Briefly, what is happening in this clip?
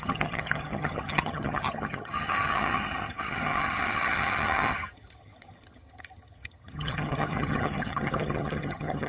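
Scuba diver breathing underwater through a regulator.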